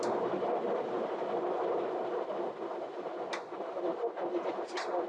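Steady flight-deck noise of a Boeing 737 MAX in flight, a continuous rush of air and engine hum. A few sharp clicks sound over it, the first as a switch on the overhead panel is worked.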